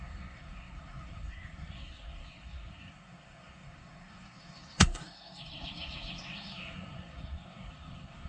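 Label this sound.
air rifle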